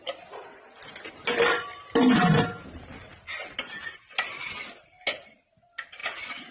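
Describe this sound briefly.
Steel utensils clinking and knocking as vessels are handled and set down.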